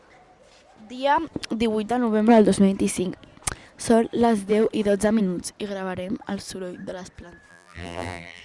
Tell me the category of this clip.
Soundscapes > Urban